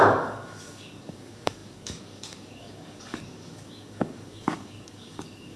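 Massage percussion on the body: one loud hit that dies away over about half a second, then about eight scattered sharp clicks and taps over the next four seconds.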